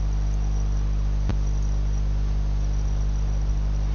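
A steady low hum with a faint, thin high whine above it, and one sharp click about a second in.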